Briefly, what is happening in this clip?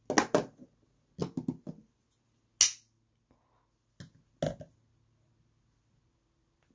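Folding knives being picked up, shifted and set down on a cutting mat: irregular clusters of light clicks and knocks of metal and handle scales against the mat and each other.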